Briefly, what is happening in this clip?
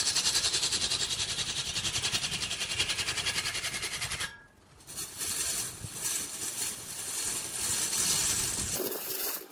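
A hand tool cutting into wood spinning on a wood lathe: a steady hissing scrape.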